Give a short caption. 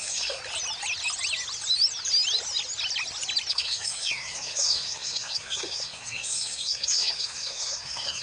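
Many white-eyes (pleci) chirping and twittering together in a dense, unbroken chorus of quick, high, overlapping chirps.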